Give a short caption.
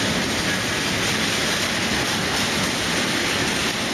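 Freight train of covered hopper wagons passing close by on the nearest track.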